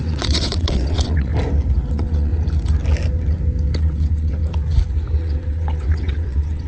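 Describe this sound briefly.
A hand digging into a crab burrow in wet mud underwater: scattered crunching and scraping clicks over a steady low rumble.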